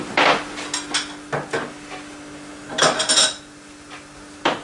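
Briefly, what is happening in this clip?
Dishes clinking and knocking at a kitchen sink.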